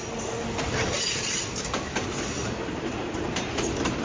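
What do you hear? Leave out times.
A Bangladesh Railway commuter train running, with a steady rumble and the clickety-clack of wheels on rail joints.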